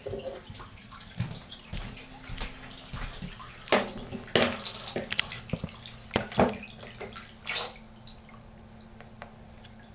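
Water splashing and dripping in a filled bathtub as a small submersible pond pump and its hose are handled, with a run of sharp splashes and knocks from about halfway in, over a faint steady hum.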